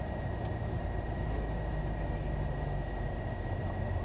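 A vehicle running at a steady speed, heard from on board: an even low rumble with a faint steady high whine above it.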